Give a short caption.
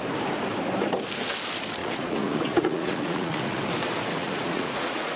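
Wind buffeting the microphone over water rushing and sloshing against a sportfishing boat's hull, with a hooked blue marlin splashing at the surface beside the boat.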